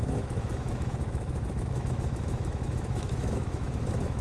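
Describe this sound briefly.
An off-road vehicle's engine idling steadily while stopped: a low, even rumble.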